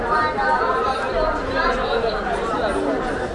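Chatter of many people talking at once on a crowded street, several voices overlapping with none standing out.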